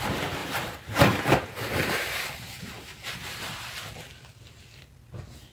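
Hands being wiped clean: soft rustling and rubbing through the first half, with two short sharp ticks about a second in, then dying down.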